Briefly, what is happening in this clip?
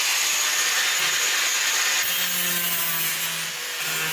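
Four-inch angle grinder with a cutoff wheel cutting through the metal of a car door: a loud, sustained whine whose pitch wanders up and down as the disc bites into the cut.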